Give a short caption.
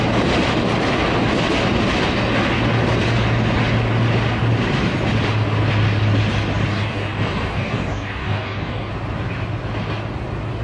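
Narrow-gauge BDŽ Class 75 Henschel diesel locomotive passing with a steady low engine hum.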